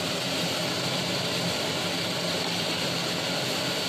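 Kitchen chimney (range-hood) fan running with a steady rushing noise and a low hum, with a faint click of a spatula against the pan about two-thirds through.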